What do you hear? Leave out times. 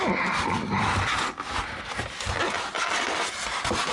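Styrofoam packing insert squeaking and scraping against a die-cast toy trailer as it is worked loose from its tray and lifted out.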